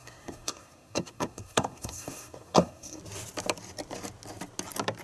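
Irregular clicks and light rattling ticks of a flathead screwdriver turning a hose clamp's screw to loosen the plastic intake tube at the throttle body.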